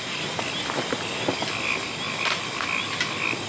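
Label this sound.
night chorus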